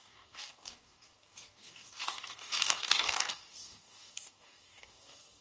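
Paper rustling as notebook pages are turned, a run of crinkling bursts that is loudest about two and a half to three and a half seconds in.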